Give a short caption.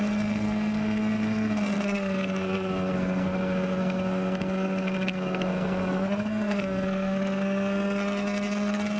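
Onboard sound of a 1982 Van Diemen Formula Ford's 1600 cc four-cylinder engine running hard at racing revs.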